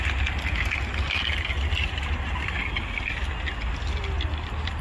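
Wind rumbling on the phone microphone, with scattered faint ticks and clicks.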